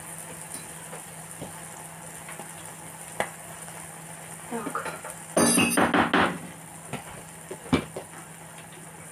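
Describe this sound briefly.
Kitchen sink tap running briefly as a spatula is rinsed.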